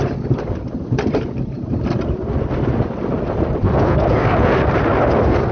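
Alpine coaster sled rolling fast along its tubular steel rails, a steady rumble with scattered sharp clicks, mixed with wind buffeting the microphone; the rushing grows louder about four seconds in.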